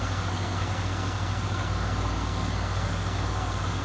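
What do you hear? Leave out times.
Hyundai 140LC-9R tracked excavator's diesel engine running steadily close by, a constant low hum with no sharp knocks or changes.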